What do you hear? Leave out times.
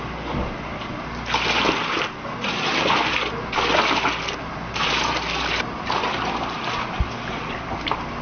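Soup broth ladled and poured with a stainless steel ladle in a large pot: a few sharp clinks of the ladle on metal.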